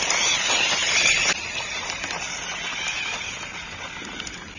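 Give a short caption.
Small electric RC toy tractor driving over dirt and dry weeds.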